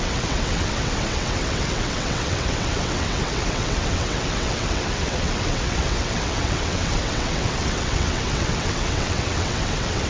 Rte des Bauges, Cusy, France - Grondements du Chéran
Les grondements du Chéran au barrage de Banges .
Auvergne-Rhône-Alpes, France métropolitaine, France, June 2004